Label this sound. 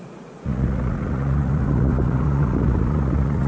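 engine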